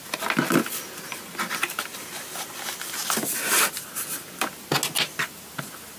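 Cardstock being handled and folded on a cutting mat: light rustling and scraping of card, with scattered small taps and clicks, the sharpest about five seconds in.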